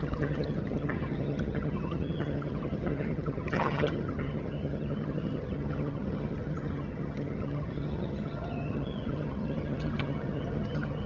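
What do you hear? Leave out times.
Shallow muddy floodwater sloshing and splashing as a person wades and gropes through it by hand.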